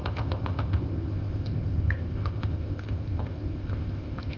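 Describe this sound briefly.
Yellow plastic spoon stirring hot pepper paste into rice-water stock in a pan.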